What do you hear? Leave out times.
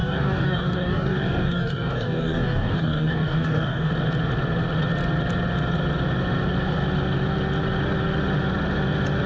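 Race car engine running hard under racing load, heard from inside the cockpit, its pitch rising and falling slightly as the throttle changes through the turns.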